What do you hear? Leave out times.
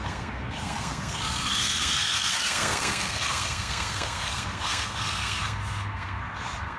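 Kyosho Inferno MP9e electric 1/8-scale off-road buggy driving laps on a dirt track: its motor and gear drivetrain whine, with tyres scrabbling on the dirt.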